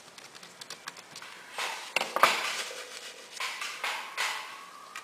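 Light clicks and clatter of a small screwdriver and metal parts being handled on an open laptop's motherboard as the heatsink screws are tightened back down, with a sharper clack about two and a half seconds in.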